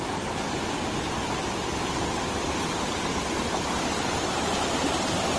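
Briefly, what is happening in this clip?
River rapids rushing over rocks.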